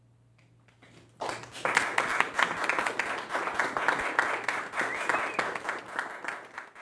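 Audience applauding, breaking out about one and a half seconds in after near silence and thinning out near the end.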